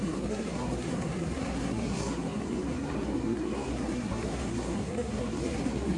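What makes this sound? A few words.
race car engine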